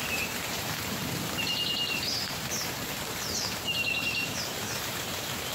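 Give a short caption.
Rain pattering softly on the tent fabric, heard from inside the tent.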